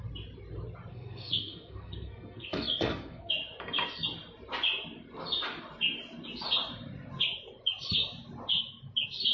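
A small bird chirping over and over, short high chirps about twice a second, with a few sharp knocks about two and a half seconds in.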